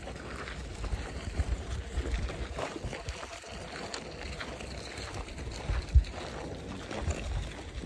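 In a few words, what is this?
footsteps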